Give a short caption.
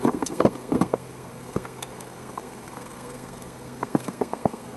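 Metal parts of a benchtop horizontal milling machine clinking and knocking as it is put back together by hand: scattered clicks and clanks, over a steady low hum.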